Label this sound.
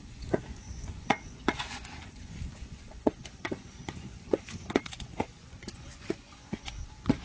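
stirring stick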